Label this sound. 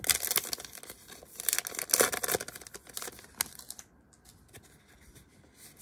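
card pack wrapper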